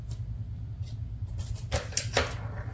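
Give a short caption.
Bengal kittens at play.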